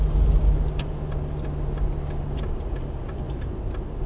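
Car engine and road noise heard inside the cabin, with a steady regular ticking of the turn-signal indicator.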